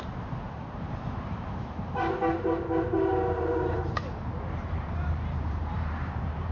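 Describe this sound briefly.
Outdoor ballfield noise with a steady low rumble and scattered voices.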